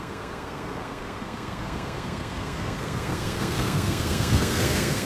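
Ocean surf breaking and washing up a sandy beach, a steady rumble of water that swells into a louder hiss of foam about three and a half to four and a half seconds in, then falls away at the end.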